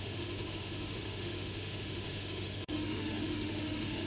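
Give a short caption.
Boat engine running steadily with a constant low hum, over a hiss of water rushing past the hull.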